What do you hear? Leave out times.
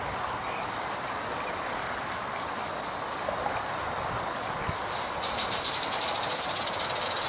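Roundhouse 'Millie' live steam model locomotive running with its train of wagons along garden railway track.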